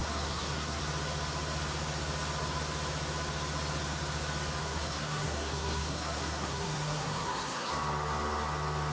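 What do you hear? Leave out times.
FANUC Robodrill CNC machining centre running: a loud, steady mechanical hum under an even hiss.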